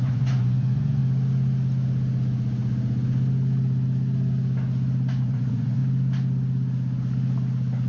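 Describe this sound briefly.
A motor vehicle engine running steadily, a loud low hum that holds one pitch throughout.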